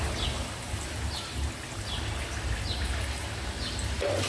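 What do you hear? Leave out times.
Hot oil sizzling faintly around maida bondas deep-frying in a pan.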